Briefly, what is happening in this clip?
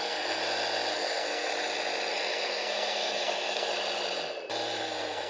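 Electric drive motors and hydraulic pump of a 1/14-scale radio-controlled vibratory road compactor whining as it drives through sand with its vibrating drum running, the pitch stepping up and down as the motors change speed.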